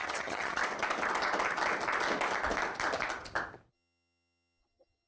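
Audience applauding: a dense patter of many hands clapping that cuts off suddenly a little over three and a half seconds in.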